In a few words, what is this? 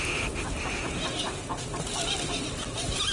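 rc car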